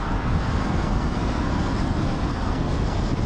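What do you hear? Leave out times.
Steady rush of wind over a car-mounted microphone, mixed with tyre and road noise from the car driving at road speed.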